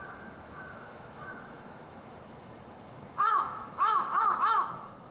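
Crow cawing: a run of loud, short caws starting a little past halfway, three of them in quick succession, then one more near the end.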